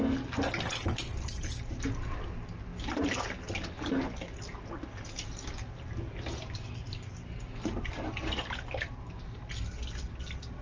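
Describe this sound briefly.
Wet splashing and squelching as white wine is poured over raw deboned chicken in a stainless steel pot and worked in by hand. It comes in irregular splashes.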